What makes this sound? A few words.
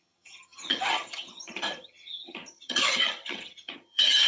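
spoon and pot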